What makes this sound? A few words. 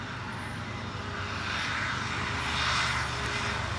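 freight train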